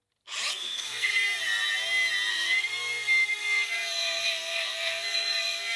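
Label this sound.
angle grinder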